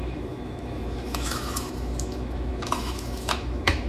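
Spoon scooping sour cream out of a plastic tub and scraping it off into a blender jar: a few faint scrapes and soft, squishy clicks, over a faint low hum.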